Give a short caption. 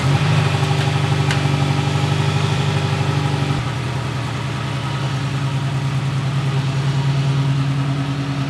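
A cordless impact wrench runs in two rapid hammering bursts, tightening wheel lug nuts.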